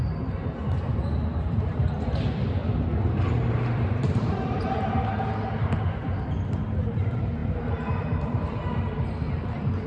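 Volleyball being played: a few sharp slaps of hands striking the ball, echoing in a large hall over a steady din of voices.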